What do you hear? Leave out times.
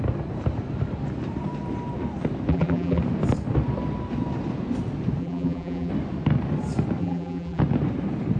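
Distant aerial fireworks going off.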